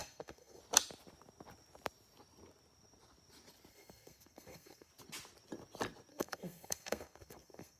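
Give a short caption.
Scattered light clicks, knocks and shuffles of a handheld phone being moved about.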